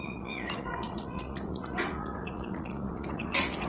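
Thick kofta curry gravy simmering in a pan, with faint, irregular little pops and plops of bursting bubbles; one pop is a little louder near the end.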